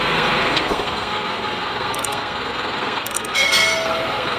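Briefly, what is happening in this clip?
Huina 1540 remote-control dump truck driving through mud, its motor and gears whining steadily and rising and falling in pitch as the throttle changes.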